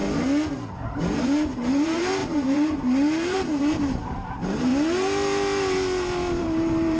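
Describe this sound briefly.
Drift car's engine revving up and down over and over while sliding through corners, with tyre squeal.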